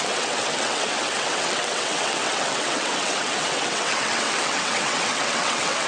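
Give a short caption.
Stream water rushing steadily over rocks, a constant hiss.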